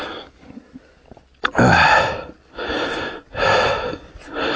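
A person panting hard and out of breath from physical exertion, taking about one breath a second, with one louder, heavier exhale about one and a half seconds in.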